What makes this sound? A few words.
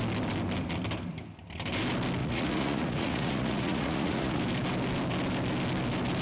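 boat engine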